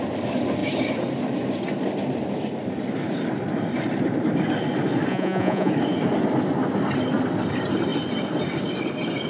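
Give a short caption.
LMS Black Five steam locomotive and its train of coaches passing close by, wheels clattering over the rail joints.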